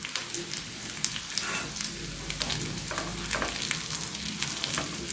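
Semolina-coated fish seekh kebabs sizzling faintly in shallow oil in a pan over a low flame, a soft steady hiss with scattered small crackles.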